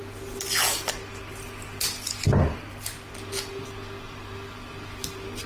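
Sticky tape being pulled off its roll and torn, a short ripping sound about a second in, then a sharp click and a dull knock as the strips are handled and pressed down at the corners of the fabric on the embroidery hoop, with a few light taps after.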